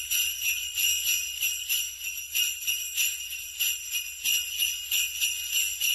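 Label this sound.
sleigh bells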